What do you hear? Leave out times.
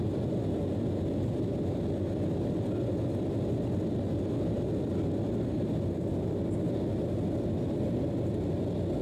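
Steady cabin noise inside an Embraer 190 jet airliner in flight: the wing-mounted GE CF34-10E turbofans and the airflow make an even low rumble with no change in level.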